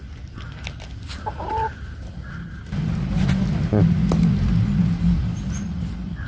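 Chickens clucking: short calls about one and a half seconds in and again near the end, with a louder, choppy low-pitched stretch in between.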